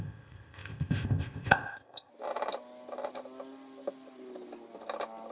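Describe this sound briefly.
Chef's knife slicing an onion on an end-grain wooden cutting board.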